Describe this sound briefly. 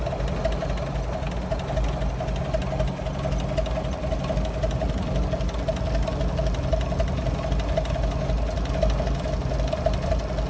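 The 3.9-litre Toyota F inline-six of a 1960 Toyota FJ25 Land Cruiser idling steadily.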